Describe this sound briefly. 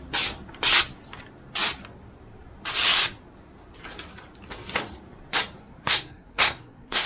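A freshly sharpened kitchen knife slicing through a sheet of paper held in the air, in quick runs of short cutting strokes, about two dozen in all.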